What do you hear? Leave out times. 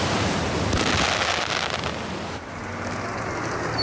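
Fireworks: loud bursts and crackling.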